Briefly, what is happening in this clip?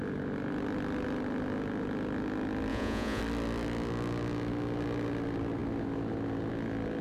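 Motorcycle engine running steadily at cruising speed, heard onboard with wind on the microphone.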